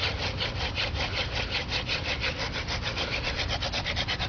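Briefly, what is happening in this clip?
Hand-drill friction fire.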